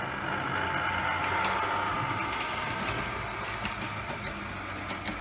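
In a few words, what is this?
model train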